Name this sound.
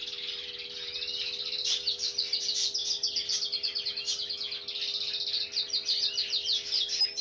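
finch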